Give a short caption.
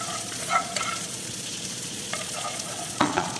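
Food sizzling in frying pans on a gas range, with metal utensils stirring and clanking against the pans now and then.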